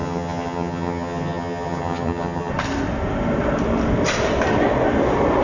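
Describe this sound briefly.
SMRT North South Line electric metro train running past along the platform, its running noise growing steadily louder.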